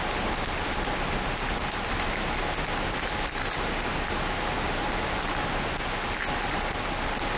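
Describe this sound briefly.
Near quiet: a faint steady hiss of distant white-water river rapids, with small scattered clicks and crinkles close to the microphone throughout.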